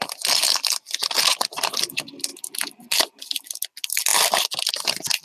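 Foil wrapper of a baseball card pack being torn open and crinkled by hand: a run of irregular rips and crackles.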